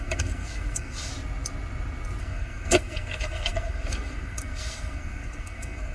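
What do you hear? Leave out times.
Precision screwdriver driving tiny screws back into a Samsung Galaxy S23 Ultra's frame to fasten the loudspeaker module.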